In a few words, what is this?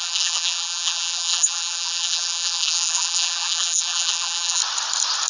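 bird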